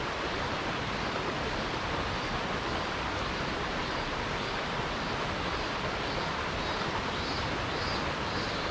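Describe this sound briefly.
Mountain stream water rushing steadily over rocks, with faint high chirping at times.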